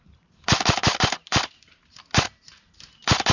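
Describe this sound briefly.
Airsoft rifle firing three short rapid bursts, with single shots between them and one more single shot later, each shot a sharp crack.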